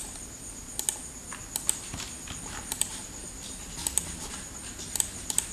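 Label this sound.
computer mouse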